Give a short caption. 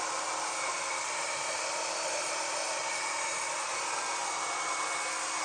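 Small handheld hair dryer running steadily on, with a constant hum under the rush of air, being used to blow-dry washed stainless steel tumblers.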